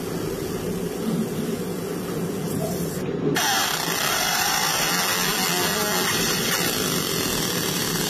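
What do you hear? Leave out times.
Laser marking machine engraving a metal dog tag: a steady low hum.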